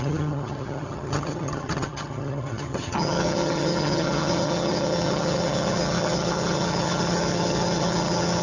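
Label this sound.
air compressor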